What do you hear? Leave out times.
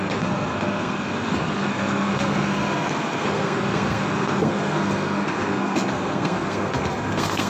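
Steady hum of a boat's onboard machinery with a low drone, and a few faint knocks of footsteps.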